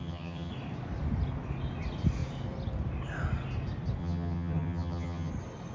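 Outdoor ambience: a steady low rumble, with small birds chirping now and then.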